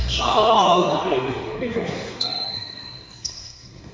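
A thud on the sports-hall floor as a badminton player lunges, a voice calling out a falling 'ohh', then trainers squeaking on the court floor in drawn-out high squeals.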